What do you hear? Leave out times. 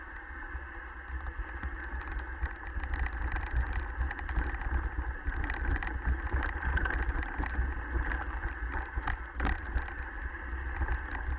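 Mountain bike descending a rough, rocky forest trail: steady rumble and rattle of the bike and wind buffeting a body-mounted action camera's microphone.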